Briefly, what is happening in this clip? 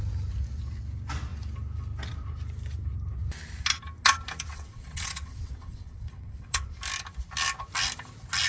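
Ratchet wrench clicking as it tightens an oil-pan drain plug.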